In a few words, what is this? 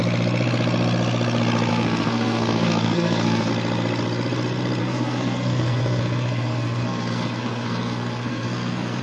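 engine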